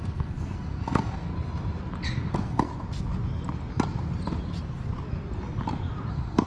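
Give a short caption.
Tennis rally on a hard court.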